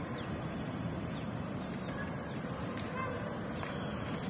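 A steady, high-pitched, continuous drone of an insect chorus.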